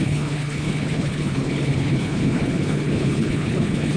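Extra 300L's six-cylinder engine and propeller throttled back, heard from inside the cockpit as a steady low drone with rushing air. It grows slightly louder as the aircraft is pulled hard through from inverted, diving and gaining airspeed.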